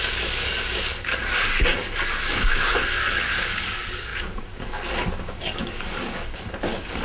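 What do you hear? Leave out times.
Strokes rubbing and scraping across paper as a drawing is worked by brush and hand.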